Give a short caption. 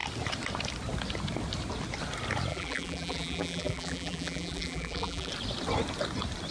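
Labrador puppies gnawing and chewing raw whole quails, faint irregular crunching and clicking of small bones.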